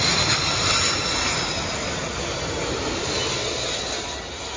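Jet engines of a twin-engine airliner on final approach with gear down, passing low and close: a steady roar with a thin high whine, loudest about a second in and easing slightly toward the end.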